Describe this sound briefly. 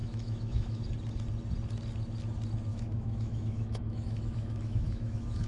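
A steady low engine hum running at a constant pitch, with no change in speed.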